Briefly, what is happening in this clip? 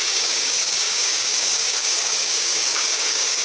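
Sliced meat sizzling in an aluminium wok in its own juices, a steady loud hiss, with a few light scrapes and taps of a metal spatula.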